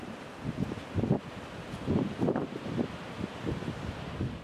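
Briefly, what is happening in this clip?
Strong wind buffeting the camera microphone in irregular gusts.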